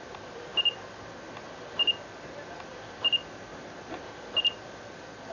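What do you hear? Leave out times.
Samsung NX10 camera's autofocus-confirmation beep, sounding as focus locks on each half-press of the shutter button.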